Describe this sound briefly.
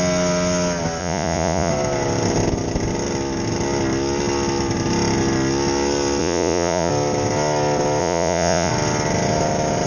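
Ski-Doo snowmobile engine running while the sled travels along a trail.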